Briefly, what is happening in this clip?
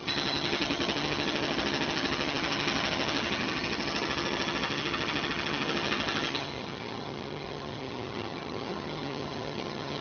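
A freight train of flatcars loaded with long welded rails, hauled by an EF65 electric locomotive, rolls past with a continuous rumble.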